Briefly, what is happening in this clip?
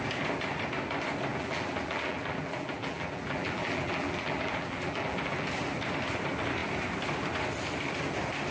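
Fishing vessel's deck machinery running with a continuous loud rattling clatter over a steady engine noise.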